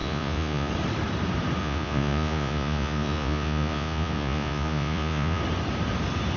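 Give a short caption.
Long freight train of covered goods wagons rolling past behind an electric locomotive: a steady rumble of wheels on the rails, with a thin steady whine running through it.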